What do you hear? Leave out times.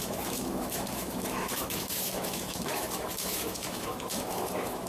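Two otterhounds playing together.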